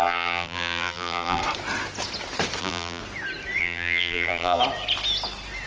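Small birds chirping in short rising and falling calls, beginning about three seconds in.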